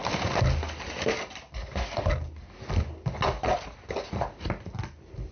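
Crinkling and crackling of a rolled diamond painting canvas and its sheets being unrolled and flattened by hand, a quick run of rustles that thins out near the end.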